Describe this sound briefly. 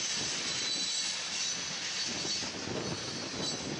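Loaded rock gondola cars of a freight train rolling past.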